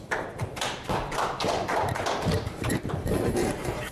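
Scattered applause from a small audience: a run of separate hand claps that thins out after about three seconds.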